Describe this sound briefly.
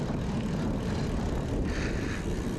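Wind noise on the microphone while a gravel bike is ridden, with the bike's rolling noise underneath.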